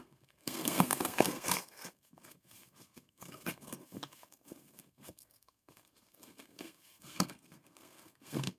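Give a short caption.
Packing tape being slit and torn off a cardboard shipping box, in irregular bursts of tearing and scraping with sharp clicks and crinkling.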